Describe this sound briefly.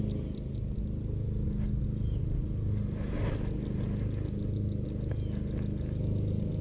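A steady low engine hum, like a motor running without a break.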